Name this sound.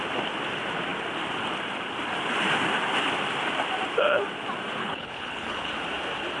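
sea waves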